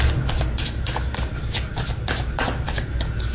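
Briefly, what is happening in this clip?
A deck of tarot cards being shuffled by hand: a continuous run of quick, irregular card clicks and flicks.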